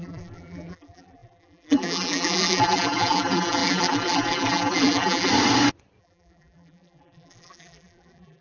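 Countertop electric blender running for about four seconds, churning a watery mixture in its glass jar: a steady motor whine over the rush of swirling liquid that starts abruptly about two seconds in and cuts off sharply.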